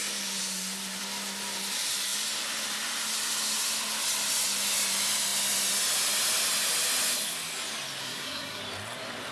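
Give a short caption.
Light Pro pulling tractor's engine at full throttle pulling the sled. It revs up at the launch and holds a loud, high run with a high whistle over it.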